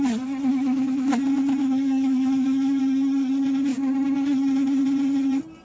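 Electric vibrating cleaning brush buzzing steadily against a phone's top edge. Its pitch dips briefly twice when it is pressed harder, and the buzz cuts off near the end.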